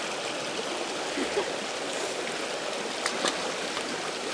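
Small rocky creek running steadily over stones and through a little riffle, with a couple of faint clicks about three seconds in.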